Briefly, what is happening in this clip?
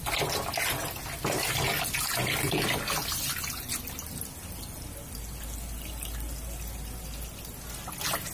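Water from a garden hose pouring into the tub of a National washing machine, filling it, with a few louder splashes and knocks.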